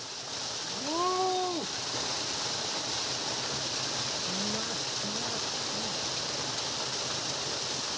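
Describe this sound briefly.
Small waterfall pouring into a shallow pool, a steady rushing splash.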